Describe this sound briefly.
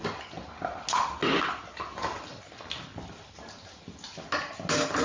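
A greyhound gnawing at a large raw marrow bone on a tiled floor: irregular wet scrapes and clicks of teeth on bone.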